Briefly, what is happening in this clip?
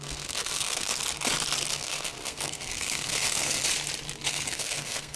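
Clear plastic packaging crinkling as it is handled.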